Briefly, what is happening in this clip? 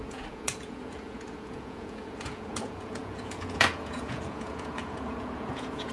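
Sharp clicks and light ticks of a small metal pick and fingers working the plastic lugs and pointer motors on an instrument cluster circuit board.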